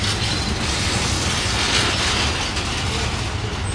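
Container freight train's loaded flat wagons rolling past on the rails: a steady rumble and rush of wheels on track.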